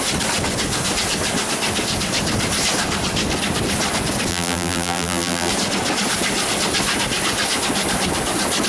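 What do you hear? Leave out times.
Steam locomotive 621 working at the head of the train, heard from a carriage window: a fast, even beat of exhaust over the carriages' wheels running on the rails.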